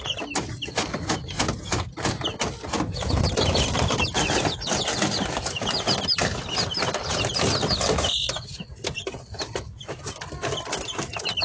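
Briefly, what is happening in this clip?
A brood of 17-day-old frizzle and regular chicks peeping continuously, many high, short chirps overlapping.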